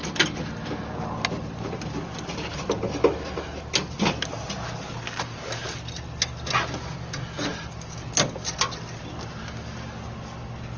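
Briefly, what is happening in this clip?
Irregular sharp metal clicks and clinks of hands working at the ring of an electric meter, fitting a lock to it, over a steady low hum.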